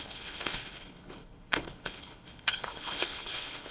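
Plastic bubble wrap crinkling and rustling as it is pulled off a bundle of wooden frame strips, with a few short sharp clicks.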